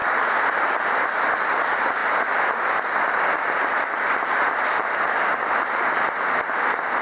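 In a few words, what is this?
applause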